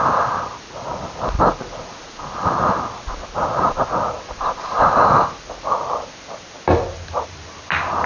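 Soft, close breathing picked up by a body-worn camera, a series of breaths about every second. Two sharp clicks about a second apart come near the end.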